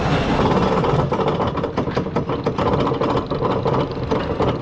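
Roller coaster train being hauled up its chain lift hill: a rapid, continuous clatter of the lift chain and anti-rollback dogs clicking along the track, over a steady mechanical hum.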